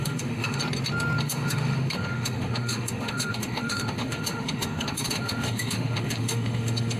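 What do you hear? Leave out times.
Metal clinks and taps of a spanner and bolt on the idler pulley of a bus engine's belt drive, over a steady low engine hum.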